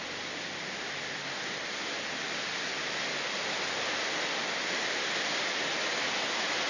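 Heavy rain pouring down outside, heard from indoors as a steady, even hiss that grows slowly louder.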